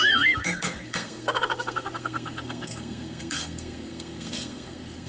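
Metal spoon clinking and scraping against ceramic plates and a bowl during eating, several separate clinks. Near the start a loud, high warbling trill lasts about a second, followed by a quick run of rapid chirps.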